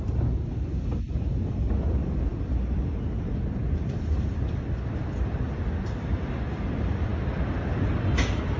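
A steady low rumble, with a few sharp clicks near the end.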